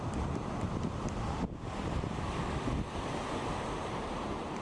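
Wind buffeting the microphone over the steady wash of surf, with a brief dip a little under two seconds in.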